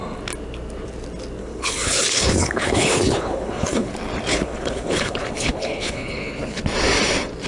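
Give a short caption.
Biting into a cube of fresh watermelon close to the microphone.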